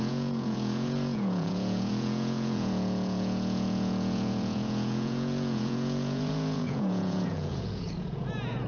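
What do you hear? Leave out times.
Turbocharged Chevrolet Silverado's engine revved up and held at high rpm through a burnout, its pitch wavering up and down.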